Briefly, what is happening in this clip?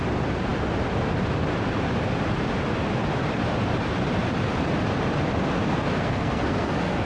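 Big 7–9 ft ocean surf breaking and washing in: a steady rush of wave noise that swells and eases slightly.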